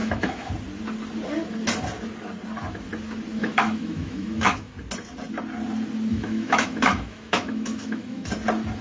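Metal spoon stirring ackee and chicken in a saucepan, clinking and scraping against the pot at irregular moments, about a dozen times, over a steady low hum.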